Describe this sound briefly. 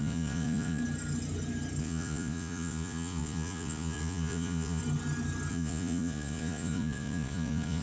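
Truck-mounted carpet-cleaning machine running steadily, a low engine and vacuum-blower hum with a slight throb.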